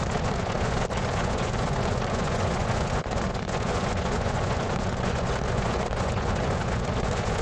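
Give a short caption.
Steady road and wind noise of a car moving at highway speed, an even rush that does not change.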